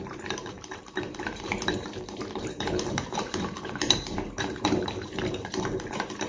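Wooden chopsticks briskly whisking a thin soy-based sauce in a ceramic bowl, with rapid clicking of the chopsticks against the bowl and the splash of the liquid.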